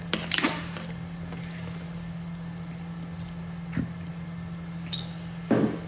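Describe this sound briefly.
Scattered crinkles, clicks and knocks from a plastic drink bottle and the phone being handled.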